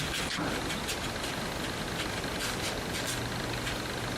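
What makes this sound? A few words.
paintbrush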